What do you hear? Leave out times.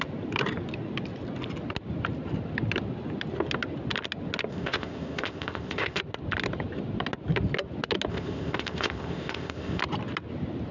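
Empty plastic water bottle crackling and crinkling in irregular clusters of sharp snaps as it is squeezed and twisted in the hands, over a steady low rush of wind.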